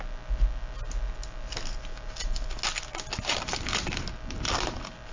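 A sealed trading-card pack wrapper being torn open and crinkled by hand: a run of short crackling rips from about one and a half seconds in until near the end.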